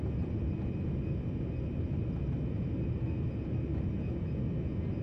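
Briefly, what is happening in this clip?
Steady cabin rumble of airflow and jet engines inside an Air India Boeing 787 Dreamliner descending on approach.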